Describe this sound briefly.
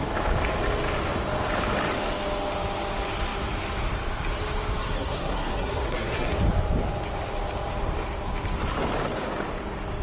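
Wind rushing over an action camera's microphone during fast skiing, with skis scraping and carving on groomed snow.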